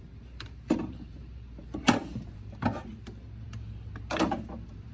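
Scattered sharp clicks and knocks, about five in a few seconds at uneven times, as a replacement heater core is pushed and pried into the heater box of a Ford Bronco II with hands and a screwdriver. A low steady hum runs underneath.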